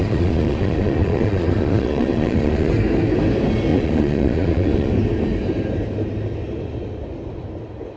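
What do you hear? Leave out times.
Freight train's tank cars rolling past, steel wheels rumbling and clicking on the rails.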